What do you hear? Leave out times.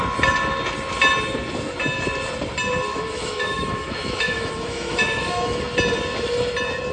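1906 Baldwin 4-8-0 steam locomotive pulling a passenger train past, its running gear and cars rumbling.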